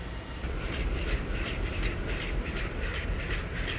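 Boston Dynamics Spot four-legged robot walking on a concrete floor: its feet tap in a regular rhythm, about three steps a second, starting about half a second in, over a steady low hum.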